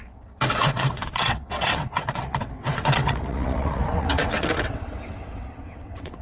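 Metal cooking utensils and cookware being handled and set down, a quick run of sharp clinks and clatters, then a few more about four and a half seconds in. A low rumble swells under them in the middle and fades.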